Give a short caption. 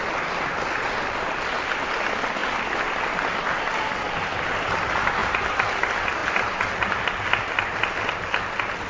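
Audience applauding, starting suddenly and holding steady.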